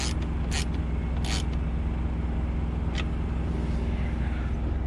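Diesel truck engine idling steadily, with a few short sharp clicks in the first two seconds and one more about three seconds in.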